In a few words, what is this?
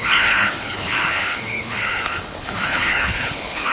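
bird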